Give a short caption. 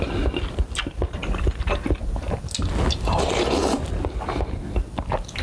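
Close-miked slurping of instant noodle soup off a wooden spoon, heard as several long wet slurps with short clicks between them.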